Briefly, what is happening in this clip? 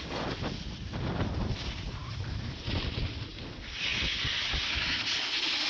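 Wind rushing over the microphone and snowboards scraping and carving across packed snow. The scraping comes in louder hissing surges.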